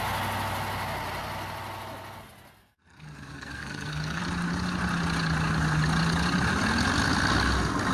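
Heavy truck's engine running while it sits stuck in deep mud, fading out about two and a half seconds in. Then a GTT tracked all-terrain vehicle's engine running as it crawls over logs, its pitch rising near the end.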